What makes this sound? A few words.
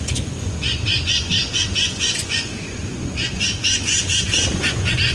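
animal calls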